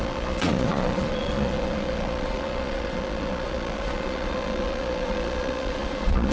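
Steady machine hum with one held tone, broken by a single knock about half a second in and a low thump near the end.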